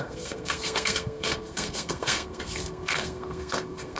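Deck of oracle cards shuffled by hand, faint, with scattered light taps and snaps of the cards and a sharper snap about three seconds in.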